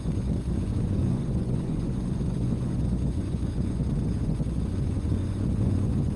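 B20-swapped Honda Civic's four-cylinder engine idling steadily through a DC header, test pipe and Yonaka exhaust, heard at the tailpipe as a low, even drone.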